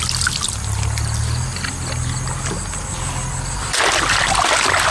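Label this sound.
water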